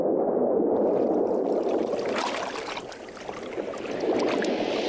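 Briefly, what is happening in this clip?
Underwater ambience.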